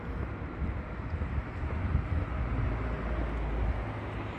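Steady street traffic noise, mostly a low rumble of vehicles on the road alongside.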